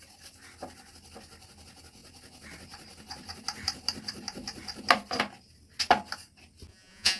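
Wooden rolling pin rolling dough thin on a wooden rolling board, a steady rubbing and scraping of wood over dough, with a few sharp knocks in the second half.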